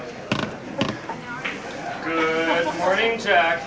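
Two sharp knocks about half a second apart, then indistinct voices in the second half, louder than the knocks.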